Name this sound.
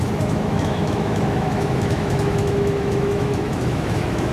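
ATV engine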